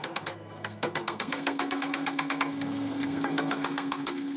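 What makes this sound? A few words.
hammer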